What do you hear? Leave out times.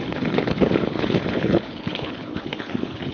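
Mountain bike rolling fast down a rough dirt and gravel trail: tyres crunching over loose stones, with many small clicks and rattles from the bike.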